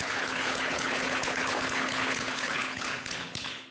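Audience applauding, a dense patter of many hands clapping that dies away just before the end.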